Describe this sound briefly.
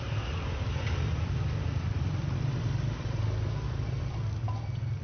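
Steady low rumble of street traffic with motorbikes.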